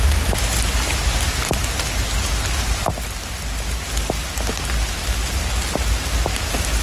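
Rain falling on wet woodland undergrowth: a steady patter with scattered sharp drip taps, two of them louder, about two and a half and nearly three seconds in.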